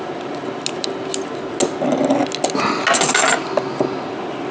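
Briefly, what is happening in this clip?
Scattered light clicks and small metal clinks from a steel whip finisher being worked and handled at a fly-tying vice.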